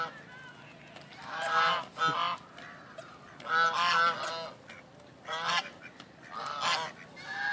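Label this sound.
goose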